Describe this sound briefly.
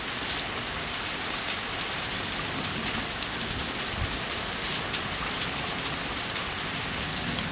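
Steady rain falling on the house, deck and water.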